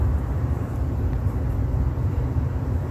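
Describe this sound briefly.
Steady low background rumble with a faint even hiss, and no distinct event.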